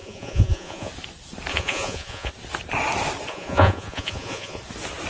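Handling noise while browsing a clothing rack: clothes rustling against the phone, scattered clicks of hangers, and footsteps, with one sharp knock about three and a half seconds in.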